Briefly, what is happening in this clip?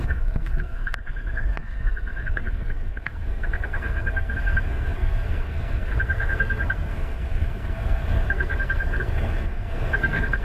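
Boeing 737-800's CFM56 jet engines at takeoff thrust on the runway: a steady low rumble that grows stronger as the airliner accelerates closer. A high chirping repeats in short bursts over it.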